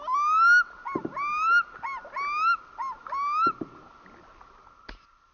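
A dog whining: a string of six or seven short, rising-and-falling whimpers over a faint steady whine, with a couple of dull knocks among them and a sharp click near the end.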